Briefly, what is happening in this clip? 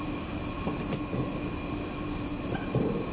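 Steady drone of boiler-room machinery: a constant hum with several high steady whining tones over a noisy wash.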